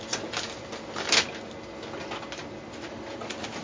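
Light clicks and ticks from trading cards and cardboard packaging being handled, with one short sliding rustle a little over a second in.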